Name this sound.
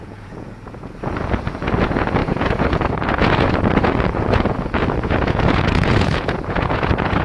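wind noise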